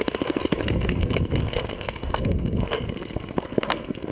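Heavy rumble and clatter from a paintball player running with the camera: wind and jostling on the microphone, with footfalls and gear knocking and scattered sharp clicks.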